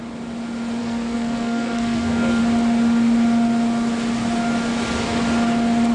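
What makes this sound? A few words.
machinery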